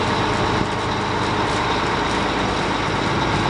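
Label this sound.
truck crane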